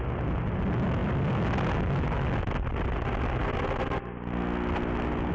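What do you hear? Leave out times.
Loud, harsh hiss and buzz on the audio track of an analog FPV video receiver's DVR recording, the noise of the video link rather than sound picked up in the air.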